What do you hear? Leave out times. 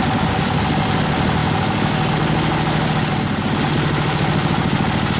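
Sawmill band saw running steadily as it cuts lengthwise through a weru (Albizia procera) log fed on its carriage.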